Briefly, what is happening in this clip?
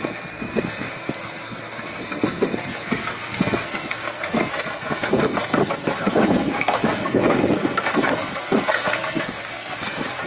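Claas Arion 530 tractor running as it pulls a Pichon M1350 manure spreader across the field.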